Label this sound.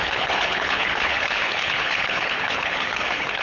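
crowd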